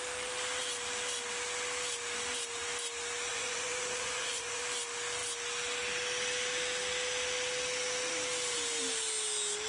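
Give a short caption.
Electric angle grinder with an abrasive disc running and grinding water buffalo horn: a steady high motor whine over a rasping hiss.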